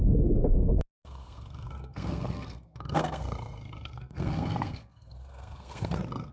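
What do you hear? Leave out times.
A kitten purring faintly.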